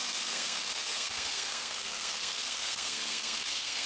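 Diced chicken pieces sizzling in a frying pan on the hob: a steady, dense hiss of frying.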